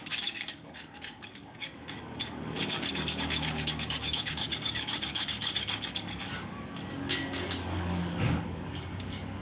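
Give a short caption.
Old gasket residue being scraped and rubbed off the metal flange of a Toyota Starlet's exhaust manifold.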